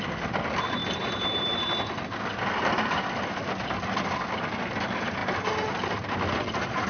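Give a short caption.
Road traffic in heavy rain heard from a vehicle: a steady engine hum under a continuous hiss of rain and tyres through water on a flooded road.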